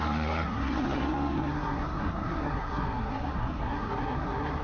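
Honda CRF supermoto motorcycle engines running hard at road speed. The pitch climbs, dips briefly a little under a second in as the gear changes up, then holds a steady, slowly rising drone.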